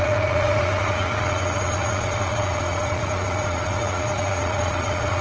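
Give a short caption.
Dyson canister vacuum cleaner running steadily: an even motor hum with a constant high whine over it.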